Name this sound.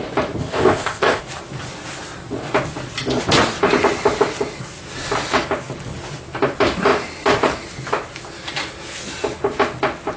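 torch, chain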